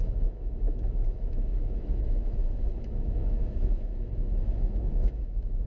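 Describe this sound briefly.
Mercedes-Benz SLK 55 AMG's V8 running at a steady cruise on a wet road, heard from inside the cabin as a steady low rumble of engine and tyres, with a few faint clicks.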